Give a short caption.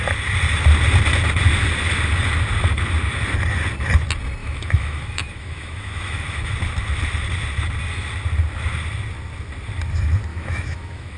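Wind noise from the airflow of paraglider flight rushing over a GoPro Hero2's microphone.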